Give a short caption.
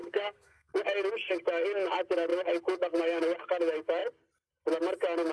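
Speech only: a man talking in Somali over a telephone line, the voice narrow in range, in phrases broken by brief pauses.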